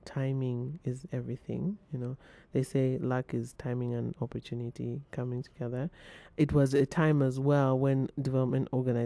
… after interviewing the media consultant and journalist Samba Yonga on her role as co-founder of the Women’s history museum in June, I managed to catch up with Samba for a more extensive interview on her personal story; actually it was the very last day and even hours of my stay in Zambia… so here’s an excerpt from the middle of the interview with Samba, where she lets us share into her view back home from London and, her reflections and research about the Zambian and wider expat community abroad…
listen to the entire interview with Samba Yonga here:
Lusaka Province, Zambia, 12 December 2018, ~12:00